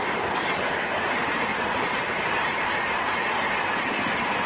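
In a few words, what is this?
passenger train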